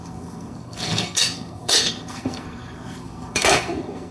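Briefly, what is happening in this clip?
Fillet knife cutting and knocking on a plastic cutting board while trimming a fish fillet.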